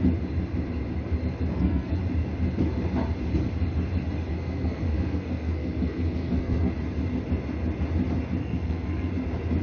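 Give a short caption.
Train running along the track, a continuous steady rumble of wheels on rails.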